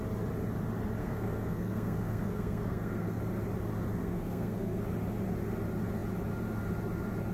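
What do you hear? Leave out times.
John Deere T670i walker combine running steadily while harvesting wheat: a continuous, unchanging engine and threshing hum.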